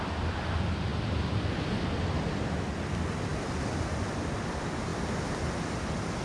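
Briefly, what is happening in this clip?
Steady wind noise on the microphone of a crashed drone lying in grass.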